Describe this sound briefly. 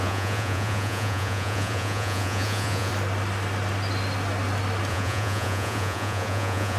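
Fire truck's engine running steadily: a low, even drone.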